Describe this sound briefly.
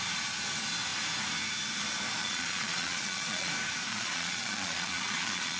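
Gordon Major cylinder vacuum cleaner running steadily, its motor whine over the rush of suction.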